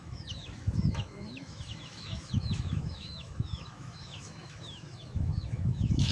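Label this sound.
chick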